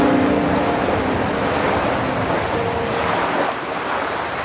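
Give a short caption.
Ocean waves washing.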